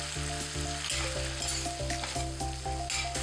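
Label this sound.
frying food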